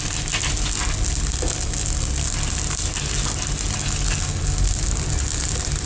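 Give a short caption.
Flatbread frying in a lightly oiled nonstick wok: a steady fine sizzle and crackle.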